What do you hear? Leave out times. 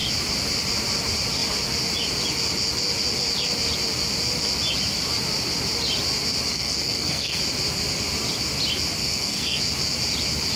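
Cicadas singing in a steady, unbroken high-pitched drone.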